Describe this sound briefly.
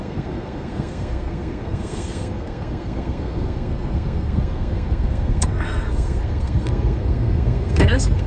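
Steady low rumble of a car heard from inside the closed cabin.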